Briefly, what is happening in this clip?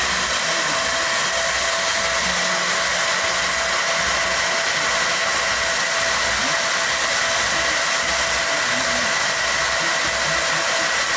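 Amplifier cooling fans running loud and steady: a dense whoosh with two steady whining tones on top. Low bass pulses beat underneath at a regular pace.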